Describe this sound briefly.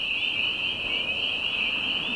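Dense chorus of spring peepers calling from a wetland: many high, short rising peeps overlapping without a break.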